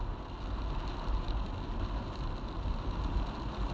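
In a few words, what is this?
car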